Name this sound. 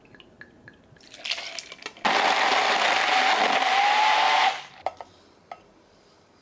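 blender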